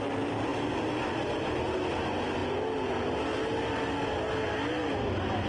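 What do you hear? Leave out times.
A field of dirt late model race cars running laps with their V8 engines, a loud, constant blend of engine noise whose pitches rise and fall as the cars go through the corners.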